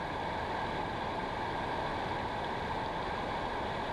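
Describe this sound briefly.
Shallow river rapids rushing over rocks, a loud steady roar of water.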